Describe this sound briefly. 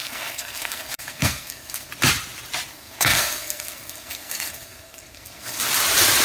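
Leaves and brush rustling as a person pushes through dense undergrowth.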